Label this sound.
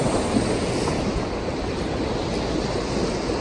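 waves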